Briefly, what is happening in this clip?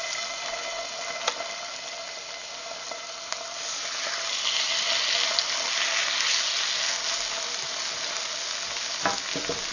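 Pork chops frying in olive oil in a cast-iron skillet.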